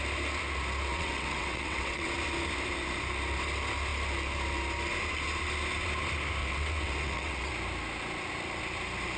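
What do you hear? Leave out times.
Racing go-kart engine running hard around a lap, its pitch rising and falling as the driver accelerates and lifts through the corners, over a constant low rumble.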